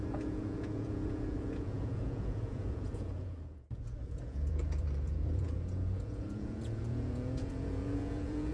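Honda Acty kei truck with a Giga N1 aftermarket exhaust, heard from inside the cab while driving: a steady engine and exhaust drone, reading about 73 to 84 dB on an in-cab meter. It drops out briefly about three and a half seconds in, then runs again louder, the engine note rising in pitch near the end as it accelerates.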